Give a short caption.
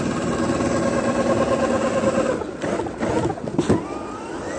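Traxxas TRX-4 RC crawler's electric motor and gearbox whining as it pushes through deep snow, the pitch rising and falling with the throttle.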